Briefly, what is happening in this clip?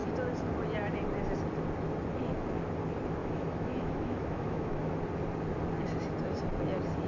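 Steady, loud background noise with a low hum, with a few faint snatches of voice here and there.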